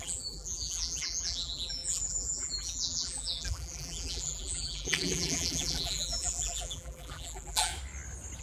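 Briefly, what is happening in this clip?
Small songbirds singing in repeated runs of quick, high chirps and trills over a steady low background hum. A few short sharp knocks are heard.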